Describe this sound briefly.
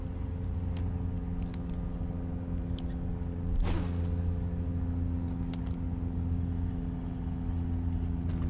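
A steady low mechanical hum made of several unchanging tones.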